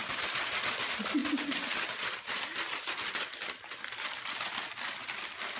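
Thin plastic shopping bag crinkling and rustling as a small dog moves about wearing it, a fast, irregular run of crackles.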